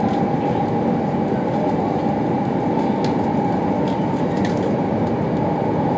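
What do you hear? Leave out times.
Running noise of an E2 series Shinkansen heard from inside the car in a tunnel: a steady rumble with a held tone on top and a few faint clicks.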